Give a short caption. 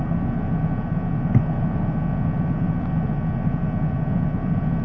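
Steady hum and hiss from the nest camera's audio feed.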